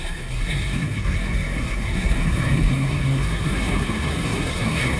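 Sport-fishing boat's inboard engines running with a steady low drone that grows louder about half a second in, with wind buffeting the microphone.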